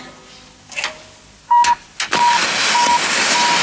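Clicks of switches on a radio control set, then evenly spaced single high bleeps from its loudspeaker, the control signal for 'forward'. From about two seconds in, a rising steady rushing hiss from the rockets firing on the giant rocket-driven wheel.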